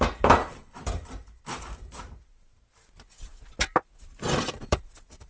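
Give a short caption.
Steel square tubing being handled and fitted on a wooden workbench: irregular clanks, knocks and metal scrapes.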